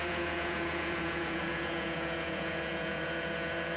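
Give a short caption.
Prochem Performer truck-mount carpet cleaning machine running steadily on its Nissan engine, with the vacuum blower and water pump working: a constant loud drone with a steady whine over a rushing noise.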